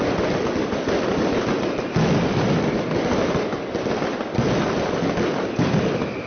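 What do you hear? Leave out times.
Long, continuous barrage of firecrackers: a dense rapid crackle of sharp bangs that runs without a break.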